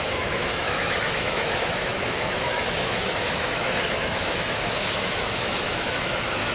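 Steady running noise of a model double-stack container freight train rolling along its track, blended with the constant din of a busy exhibition hall.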